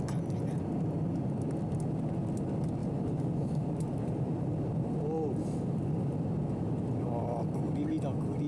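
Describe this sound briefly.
Steady cabin noise of a jet airliner in flight: a constant low rush of engines and airflow, with faint voices murmuring at times.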